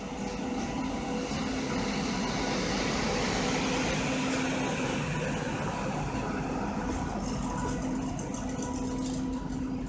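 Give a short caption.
WAP-7 electric locomotive passing close by: the steady hum of its blowers over the rumble and rush of its wheels on the rail.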